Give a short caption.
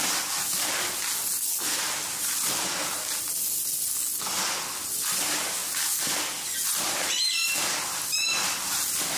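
Dry sunflower seeds and small mixed seeds being stirred and turned by hand in a plastic tub: a dense, continuous rattling rustle.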